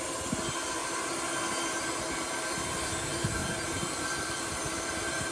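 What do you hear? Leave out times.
Baker Model 3650E band sawmill running, its band blade sawing lengthwise through a green log as the head travels along it. A steady mechanical noise with held tones, broken by a few sharp clicks.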